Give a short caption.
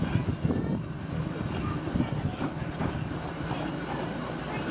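Miniature railway train running steadily along its track.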